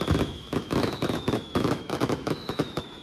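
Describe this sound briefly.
Aerial fireworks display: a dense, continuous crackle of bursting shells and firecrackers.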